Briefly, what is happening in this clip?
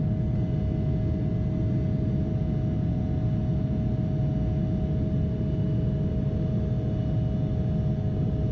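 Cabin noise of an Embraer 175 climbing out after takeoff: its GE CF34-8E turbofan engines make a steady deep roar with a steady whine above it.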